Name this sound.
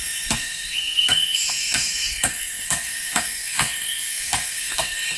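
chopping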